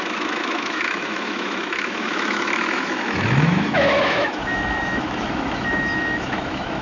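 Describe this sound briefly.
Tractor engine running steadily.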